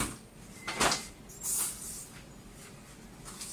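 PVC rain poncho rustling as it is handled and folded by hand, in a few short swishes, the loudest about half a second in.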